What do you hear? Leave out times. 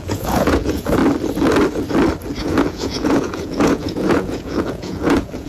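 Close-miked chewing of a large bar of chalk.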